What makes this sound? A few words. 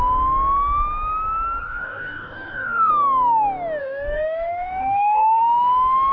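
siren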